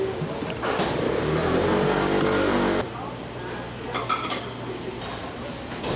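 Busy food-stall sounds: a loud mechanical drone with a low hum for about two seconds that cuts off suddenly, then a few sharp clinks and knocks of kitchen utensils.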